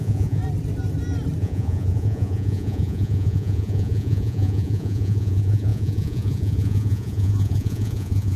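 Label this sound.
car engine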